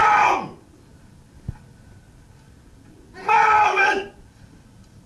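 Two loud, wordless yells from a film soundtrack played over theatre speakers, each about half a second long and about three seconds apart, following a run of angry swearing over missing things. A short click falls between them.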